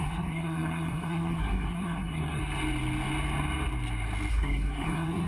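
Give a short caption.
ATV engine running under changing throttle while riding a muddy trail, its pitch rising and falling over and over as the rider gets on and off the gas, with a steady low rumble underneath.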